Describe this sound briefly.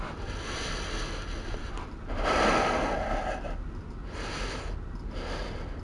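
A man breathing close to the microphone: four noisy breaths.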